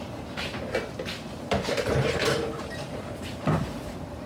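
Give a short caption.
Kitchen handling noise: several sharp knocks and clicks scattered through.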